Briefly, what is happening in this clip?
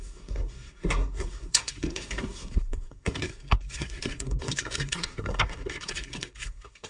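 Close handling noise of a small rubber overflow hose being worked onto the metal overflow nipple of a radiator filler neck, by hand and with needle-nose pliers. Irregular clicks, scrapes and rustling come in spells, with a couple of brief lulls.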